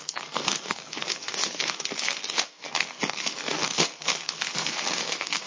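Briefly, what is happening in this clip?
Plastic packaging crinkling and crackling as it is handled and opened, nearly without a break apart from a few short pauses.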